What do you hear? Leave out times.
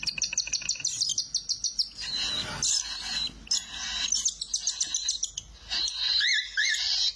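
Cockatiel chicks begging while being fed: a fast, even string of high, rhythmic calls.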